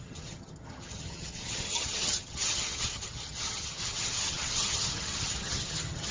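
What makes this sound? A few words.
rubbing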